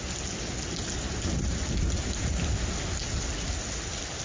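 Steady rain falling on a street and wet ground, with a low rumble of thunder swelling in about one and a half seconds in and fading a second later.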